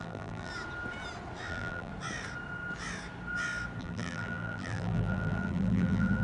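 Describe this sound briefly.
Outdoor ambience: birds calling over a steady high-pitched tone, with scattered clicks.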